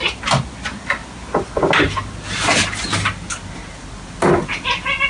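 Irregular sharp knocks and clicks, the loudest about four and a half seconds in. A quick run of short chirps from a house cat chattering follows near the end.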